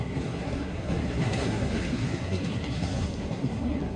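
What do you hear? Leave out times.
Train running along the track: a steady, loud rumble of wheels on rail.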